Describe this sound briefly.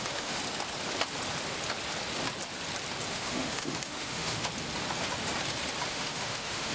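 Heavy rain pouring down steadily, with many sharp taps of drops striking close by, growing slightly heavier over the span.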